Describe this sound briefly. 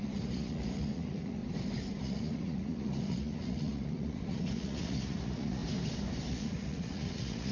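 Freight train of covered hopper wagons rolling past: a loud, steady rumble of steel wheels on the rails, with a constant clatter of clicks from the wheels running over the track.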